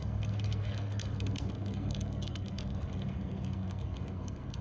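Campfire crackling: scattered sharp pops and snaps over a steady low rumble.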